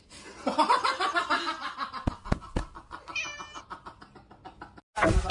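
A kitten meowing in several short cries, with a few light taps. About four and a half seconds in, the sound cuts off and gives way to louder voices and noise.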